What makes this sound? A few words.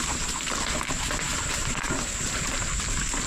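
dog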